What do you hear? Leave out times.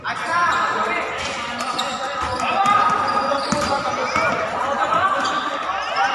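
A basketball bouncing on a hard court floor and sneakers squeaking in short chirps as players move, with players' voices calling out in a reverberant hall.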